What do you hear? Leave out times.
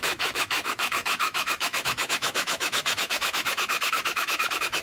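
A strip of sandpaper pulled back and forth by hand, shoe-shine style, over the edge of a lockpick handle blank held in a vise, rounding off its square edges. The strokes are quick and even in a steady rhythm.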